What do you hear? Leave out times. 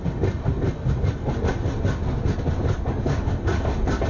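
Express train running along a station platform, its wheels clattering steadily over the rail joints under a continuous low rumble.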